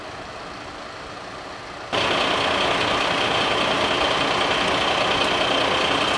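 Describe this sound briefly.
Fire-service vehicles' engines idling in the street.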